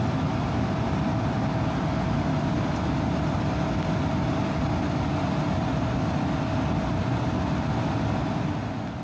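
Steady machinery noise with a constant hum, fading out near the end.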